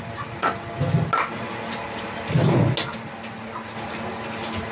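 Meat cleaver chopping chicken on a wooden log chopping block: a few sharp, unevenly spaced knocks in the first three seconds, then a pause.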